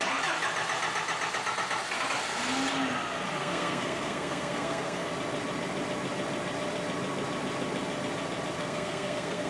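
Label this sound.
car engine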